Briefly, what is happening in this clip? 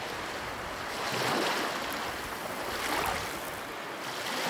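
Ocean surf.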